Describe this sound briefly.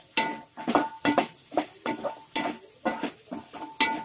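A metal spatula scraping and clinking against a metal pan as chopped onions, green chillies and curry leaves are stirred and sautéed in oil.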